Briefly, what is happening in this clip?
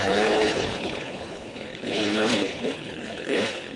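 KTM 200 EXC's single-cylinder two-stroke engine revving up and dropping back again and again as the dirt bike is ridden hard through tight trail sections. Knocks and clatter come from the bike over rough ground.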